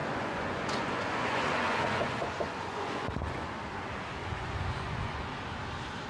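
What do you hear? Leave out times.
Street traffic: cars passing, their noise swelling and fading.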